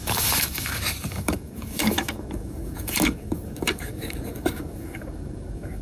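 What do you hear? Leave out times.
Handling noises inside a car: fabric rustling and scattered clicks and knocks as a mesh window curtain is pulled aside.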